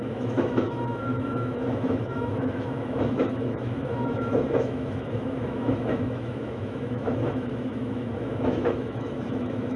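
Shimabara Railway diesel railcar running along the line, heard inside the car: a steady engine drone with the wheels knocking over rail joints at irregular intervals and a few brief faint squeaks.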